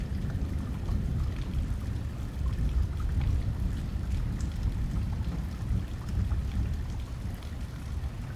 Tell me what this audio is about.
Soundscapes > Nature
Thunderstorm, Provence, France. 2
Recording of a thunderstorm in rural Provence, France in april 2025. The is second of three perspectives. In this one there is less focus on raindrops. Recorded on 29th April 2025. Recorded using Sennheiser MKH 8040s in ORTF arrangement.
nature, thunderstorm, thunder, rain, field-recording